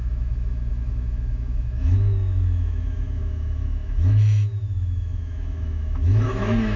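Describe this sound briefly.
Peugeot 106 rally car's four-cylinder engine idling, heard from inside the cabin.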